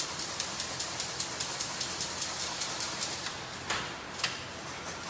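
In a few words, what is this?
fence machine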